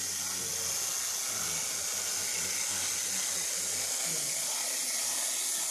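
Steady high-pitched hiss with a faint low hum and murmur beneath it; no distinct sound from the tiny model train stands out.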